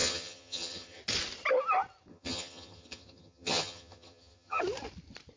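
Dog digging and sniffing at an armadillo burrow, with a few sharp scuffs of dirt and short whines between them.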